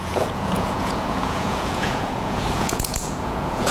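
Steady room background noise with a few sharp clicks about three seconds in.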